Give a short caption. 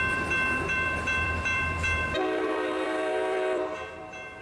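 Train rolling past on street-level track with a steady rumble and a steady high-pitched ringing tone underneath.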